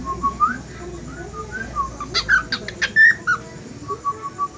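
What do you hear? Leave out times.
Cockatiel whistling: a run of short rising whistled notes.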